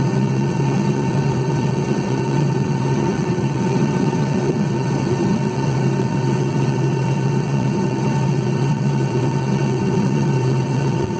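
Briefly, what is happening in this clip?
Cabin noise inside a Boeing 757-200 taxiing, its jet engines at idle.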